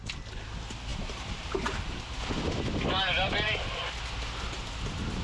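Steady low rumble of a concrete pump truck's engine running, with wind noise on the microphone and a brief voice a little past the middle.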